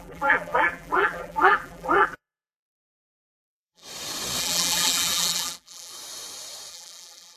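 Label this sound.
snake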